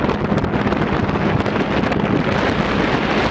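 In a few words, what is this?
motorboat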